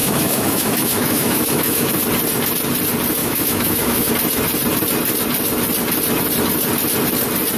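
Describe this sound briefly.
Heidelberg Speedmaster SM 52-2 two-colour sheet-fed offset printing press running at full speed: a fast, even mechanical clatter.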